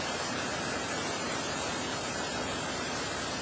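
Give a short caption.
High-pressure water jets of a one-arm touchless automatic car wash spraying a minivan, a loud, steady hiss of water.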